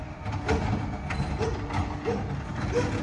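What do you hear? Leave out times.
Peterbilt 520 McNeilus ZR garbage truck working down the street.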